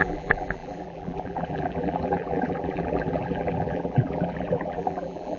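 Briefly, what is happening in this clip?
Scuba diver breathing through a regulator underwater.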